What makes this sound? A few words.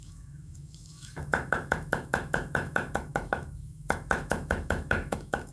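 knife chopping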